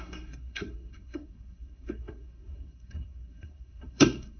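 Irregular clicks and taps of needle-nose pliers on a guitar amplifier's metal back panel as the power cord's strain relief is worked into its hole, with one sharp, much louder click about four seconds in.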